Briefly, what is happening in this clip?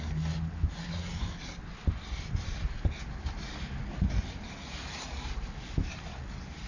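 Paint marker nib scraping in short strokes across the surface of a waste bin as a tag is written, with a few sharp knocks along the way and a steady low rumble underneath.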